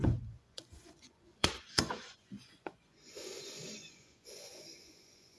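Cards being handled on a wooden table: a soft thump, a few light taps and clicks, then two short spells of cards rustling and sliding.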